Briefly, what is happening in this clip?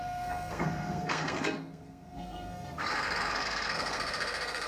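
Amphibious excavator's diesel engine and hydraulics working hard as the machine climbs onto a lowboy trailer, heard from the cab.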